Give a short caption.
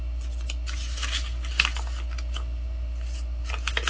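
A folded sheet of paper being handled, creased and pressed flat by hand on a table: scattered short, crisp crackles and taps of paper, over a steady low hum.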